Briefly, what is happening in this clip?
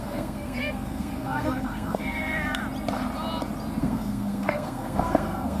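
Open-air field sound at a cricket ground: players' distant calls and shouts ring out across the field now and then, with a few sharp clicks and a low steady hum.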